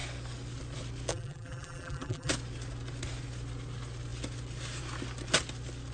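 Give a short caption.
A soapy sponge squeezed and worked by hand in thick dish-soap and baking-soda foam: wet squishing and crackling lather, with a few sharp clicks, over a steady low hum.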